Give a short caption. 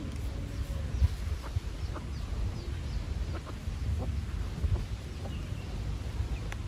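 Chickens in a yard: faint scattered clucks and short calls.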